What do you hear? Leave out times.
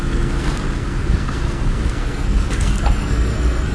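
City street traffic: car and truck engines running and passing, a steady low rumble.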